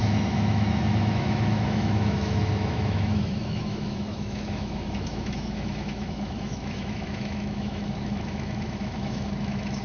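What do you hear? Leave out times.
The MAN D2866 inline-six turbodiesel of a MAN NL263 city bus, heard from inside the passenger cabin.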